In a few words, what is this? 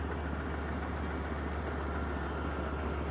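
walking tractor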